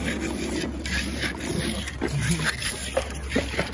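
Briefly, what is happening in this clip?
Hand trowel scraping and smoothing wet concrete on a patch laid over asphalt.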